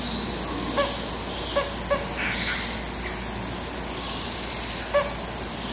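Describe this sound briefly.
Forest ambience: a steady high-pitched insect drone with scattered short bird call notes, some in quick runs of three or four.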